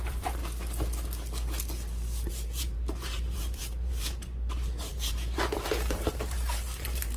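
A plastic-covered diamond-painting canvas crinkling and crackling as it is rolled up backwards by hand to take out its curl, then unrolled, over a low steady hum.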